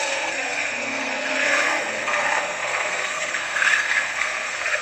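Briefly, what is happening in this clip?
Milling machine running a long twist drill down through a cast wayshaft bracket to bore the way-rod hole.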